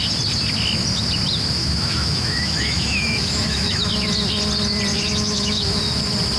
20210625.summer.twilight
Peaceful nature ambiance in a forested, rural area in N Spain, with many birds calling, crickets chirping, and some occasional bee buzzing. Recorded near Perapertú (Palencia Province, N Spain) using a matched Stereo Pair (Clippy XLR, by FEL Communications Ltd) into Sound Devices Mixpre-3.